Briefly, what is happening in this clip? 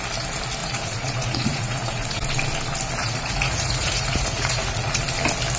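Masala-coated pomfret slices shallow-frying in hot oil: a steady sizzle with scattered small crackles and pops.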